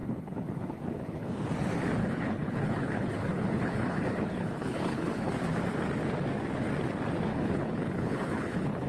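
Wind buffeting the microphone as an unsteady low rush. Just before the end it switches abruptly to a louder, brighter rushing hiss.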